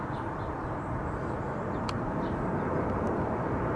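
Jet noise from an Airbus A350-941's Rolls-Royce Trent XWB engines as the airliner passes low on landing approach, a steady rumble growing gradually louder as it nears. Two brief faint clicks sound in the middle.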